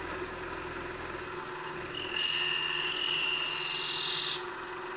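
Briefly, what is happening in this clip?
Vertical milling machine running with a 5/8-inch end mill cutting a slot in a metal plate.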